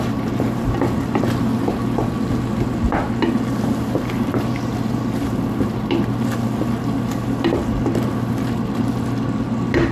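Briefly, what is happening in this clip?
A thick tomato and onion mixture sizzling in a stainless steel pot while a wooden spoon stirs it, scraping and clicking against the pot.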